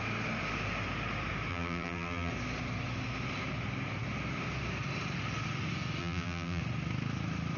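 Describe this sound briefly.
Highway traffic.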